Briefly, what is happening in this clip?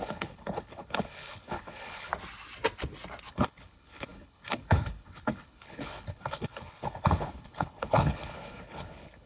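Plastic door-sill trim being handled and pressed by hand: scattered knocks and clicks of hard plastic.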